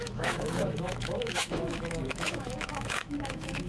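A trading-card pack's wrapper being torn open and crinkled by hand: an irregular run of sharp crackling rustles.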